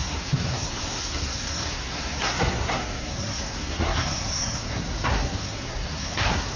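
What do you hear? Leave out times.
Small electric RC cars racing on a carpet track: the high whine of their motors rising and falling as they speed up and slow down, with several sharp clacks as cars hit the barriers or are handled.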